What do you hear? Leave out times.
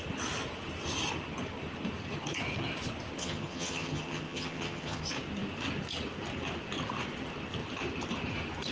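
A person chewing mouthfuls of rice and egg curry eaten by hand, with irregular small wet clicks and smacks, and fingers mixing rice in a steel plate.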